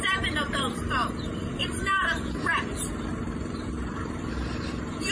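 A woman speaking in short bursts over the steady low hum of an idling car engine.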